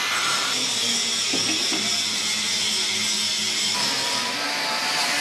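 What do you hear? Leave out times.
Angle grinders cutting and grinding steel on the underside of a barge hull as the old cooling pipes are cut away. A continuous harsh grinding with a wavering whine, changing abruptly a few times.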